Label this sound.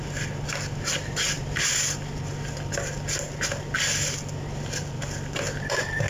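spatula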